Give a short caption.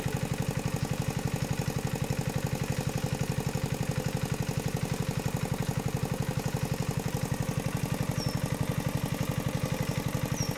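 Small engine-driven water pump running steadily with an even, fast beat while it pumps water out of the pond through a hose.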